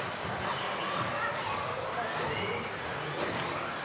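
Several electric RC off-road buggies racing together, their motors whining up and down in pitch as they speed up and slow down, over the steady din of the hall.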